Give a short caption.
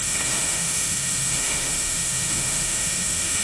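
Steady faint hiss with a low hum underneath: background noise of the recording, or room tone.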